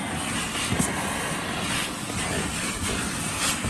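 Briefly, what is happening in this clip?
1969 Electrolux Model 1205 canister vacuum running steadily, its motor and suction heard through the hose as a round dusting brush is worked over car floor carpet. Irregular scrubbing surges and a few sharp knocks of the brush and wand lie on top of the steady motor sound.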